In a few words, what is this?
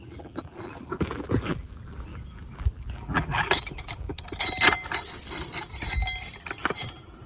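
transmission parts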